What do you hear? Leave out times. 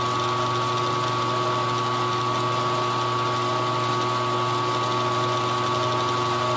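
Milling machine running steadily while its cutter takes a flattening pass across a cast aluminum part: an even motor hum with a steady whine over it.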